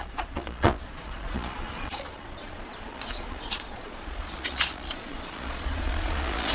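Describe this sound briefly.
Melamine-faced MDF boards being handled on a wooden workbench.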